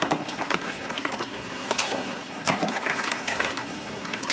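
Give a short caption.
Steel ladle scooping iced sugarcane drink from a chilled tank and pouring it into a plastic cup: repeated clinks and knocks of metal and ice, with liquid splashing.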